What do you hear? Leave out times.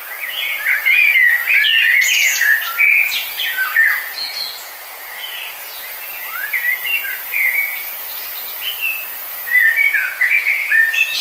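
Small birds chirping and calling in quick short notes, in several busy bursts, over a faint steady hiss.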